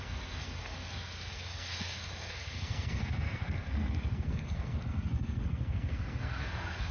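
Wind buffeting the microphone in irregular gusts, heavier from about three seconds in, over a faint outdoor hush.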